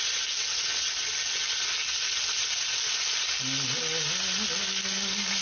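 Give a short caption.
Marinated rohu fish steaks frying in hot oil in an iron pan with cumin seeds: a steady, loud sizzle as the pieces are laid in one after another.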